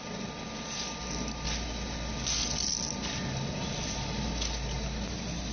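Radish being grated on a stainless-steel box grater: short rasping strokes at an uneven pace. Under them a low rumble swells from about half a second in and fades near the end.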